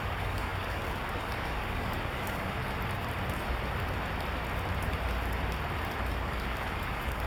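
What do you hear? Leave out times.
A steady, even hiss with fine crackling that does not change.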